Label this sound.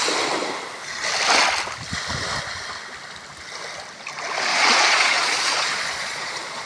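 waves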